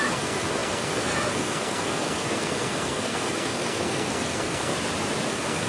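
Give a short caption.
Steady rushing roar of a high, fast river pouring over rock ledges in whitewater rapids.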